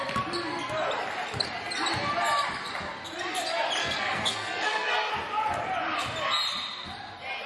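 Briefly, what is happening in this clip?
A basketball being dribbled on a hardwood gym floor, bouncing repeatedly, with players' and spectators' voices echoing around the gym.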